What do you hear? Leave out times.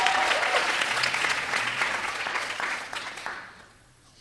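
Theatre audience applauding.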